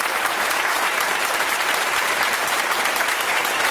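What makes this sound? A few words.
applause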